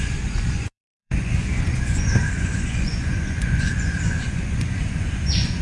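Outdoor ambience of small birds chirping faintly over a steady low rumble, with a few short high calls, one falling in pitch near the end. The audio cuts out completely for a moment about half a second in.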